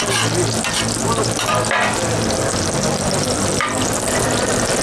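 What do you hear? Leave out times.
Meat patties and eggs sizzling in oil on a steel flat-top griddle, a steady dense hiss with frequent short clicks from metal spatulas against the plate.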